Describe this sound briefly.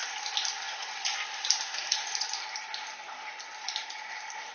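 Rainwater dripping and pattering off wet garden foliage: many small drops ticking over a steady light hiss, with a faint steady hum underneath.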